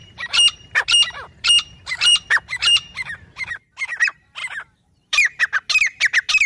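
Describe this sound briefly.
Grey francolin calling.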